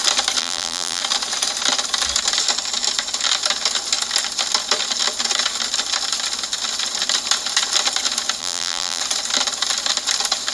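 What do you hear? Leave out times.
Steady rain on a window pane: a dense patter of drops tapping the glass over a constant hiss.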